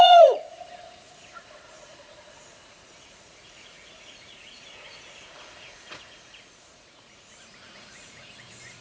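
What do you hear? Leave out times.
Owl-style hooting.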